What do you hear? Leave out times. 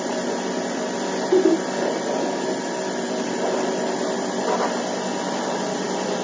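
Pressure washer running, its wand spraying water in a steady hiss over the hum of the pump, with a few brief squeals.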